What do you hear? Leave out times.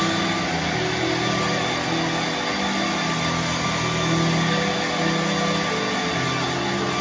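Handheld hair dryer running steadily as it blows on a small dog's fur, a continuous rushing of air.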